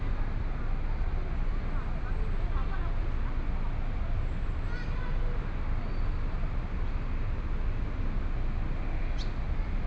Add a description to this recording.
in the Park, Mother and child, Traffic Sound, Motorcycle Sound, Birds singing, Binaural recordings, Zoom H4n+ Soundman OKM II